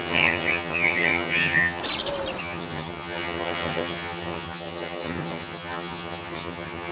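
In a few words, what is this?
birds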